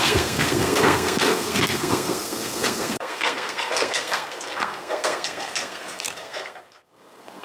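Light clinking and tapping of kitchen utensils against dishes, a scatter of small clicks that becomes quieter and sparser about three seconds in.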